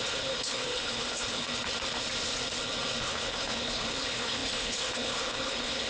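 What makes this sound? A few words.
chain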